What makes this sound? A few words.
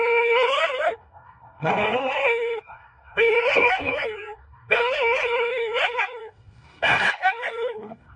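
dog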